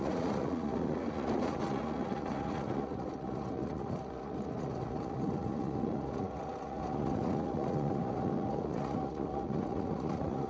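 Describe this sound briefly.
Yamaha TZR / MBK X-Power's two-stroke single-cylinder engine, bored out to 90 cc, running at a steady high note under way, heard from on board the bike over a rushing noise.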